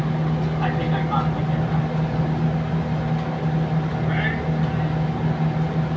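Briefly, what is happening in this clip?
A steady low hum, with short bursts of voices calling out now and then over it.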